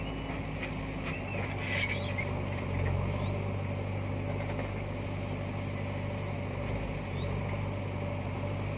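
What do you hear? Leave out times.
JCB backhoe loader's diesel engine running steadily while the backhoe digs soil, with scattered short high chirps over the engine note.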